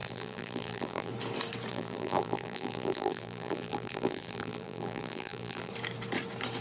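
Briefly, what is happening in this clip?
Origami paper being folded and creased by hand: irregular crinkling and crackling rustles, many small ones with a few sharper cracks, over a faint steady hum.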